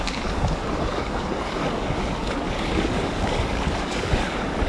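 Wind buffeting the microphone over choppy lake water, with small waves lapping.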